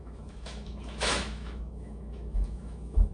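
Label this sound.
mixing bowl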